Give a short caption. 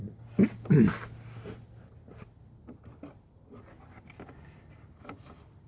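Smith-Corona Super Correct XT electric typewriter switched on.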